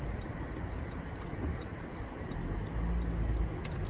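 Turn-signal ticking inside the cabin of a Honda Civic Si, over the low hum of its engine, which grows louder about three seconds in as the car pulls away.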